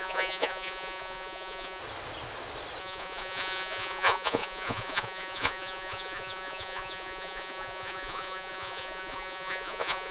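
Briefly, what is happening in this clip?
Insects trilling steadily.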